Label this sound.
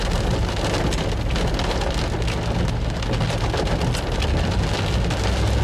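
rain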